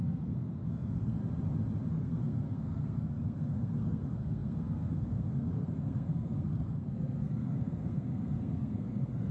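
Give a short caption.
Steady cabin noise of a Boeing 777 airliner at cruise: a low, even rush of engines and airflow.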